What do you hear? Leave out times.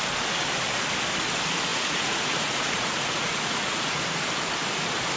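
Steady rushing of a rainforest creek's running water.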